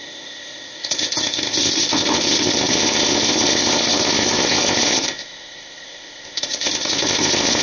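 Twin-cylinder model steam engine running on compressed air, its exhaust beating rapidly and evenly. It stops twice for about a second each time, as the slide valve regulator is closed and reopened by hand.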